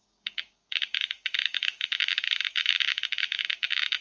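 Geiger counter clicking: a couple of single clicks, then from about a second in a rapid, irregular stream of counts. The probe is held over ash from a thorium gas mantle, and the high count rate shows the ash is radioactive.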